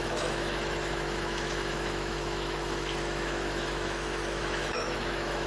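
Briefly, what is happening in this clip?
Appalam bajji deep-frying in oil in a clay pot: a steady sizzle, with a few light clicks of a metal ladle against the pot as the fritters are turned.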